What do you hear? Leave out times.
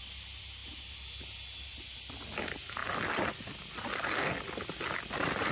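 Insects, crickets or cicadas, keep up a steady high-pitched drone.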